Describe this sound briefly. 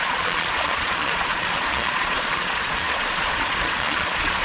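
Stream flowing: a steady rushing of water.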